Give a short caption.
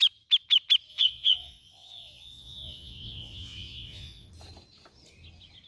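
Grey-cheeked bulbul (cucak jenggot) calling.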